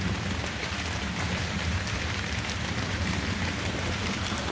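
Steady rain falling on forest foliage, many small drops ticking close by, over a low steady rumble.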